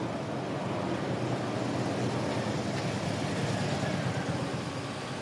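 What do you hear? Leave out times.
A motorcade passing close by on a cobbled road.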